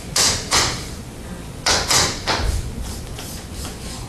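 Chalk strokes on a chalkboard as lines are drawn: about five short, scratchy strokes, each starting with a sharp tap. Two come in quick succession about half a second in, and three more come around two seconds in.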